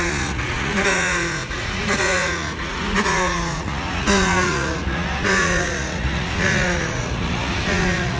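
A car engine being revved in repeated throttle blips, about one a second, the pitch dropping back after each one. A lower engine note runs steadily underneath.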